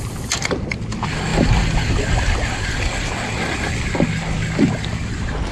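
Wind rumbling on the microphone and water lapping against a plastic fishing kayak's hull, with a few light knocks.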